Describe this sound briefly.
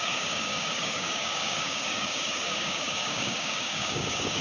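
Steady rushing of a large waterfall plunging into its gorge.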